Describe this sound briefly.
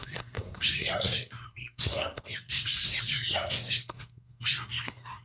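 Cats chewing and smacking wet food in stainless steel bowls: a string of short, wet, high-pitched bursts with sharp clicks of teeth and bowl in between.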